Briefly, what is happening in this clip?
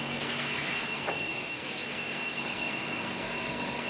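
Holztek high-speed six-sided CNC drilling machine running with a steady whine and rushing noise from its spindles and dust extraction.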